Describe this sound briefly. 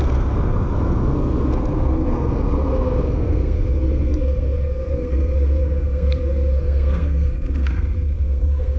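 Wind rumbling on the camera's microphone with tyre noise as an e-mountain bike rides along tarmac.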